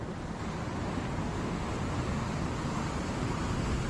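Ocean surf washing onto the beach, a steady rushing noise that slowly grows louder, with wind on the microphone.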